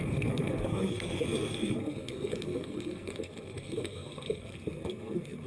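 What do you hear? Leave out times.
Muffled underwater sound through a camera housing.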